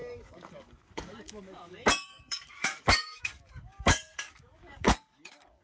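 A string of revolver shots at steel targets, roughly one a second, with the steel plates ringing after the hits.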